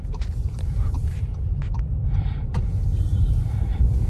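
Volkswagen Virtus GT's 1.5-litre turbo-petrol four-cylinder engine heard from inside the cabin, pulling away under throttle with a low steady drone that grows slowly louder.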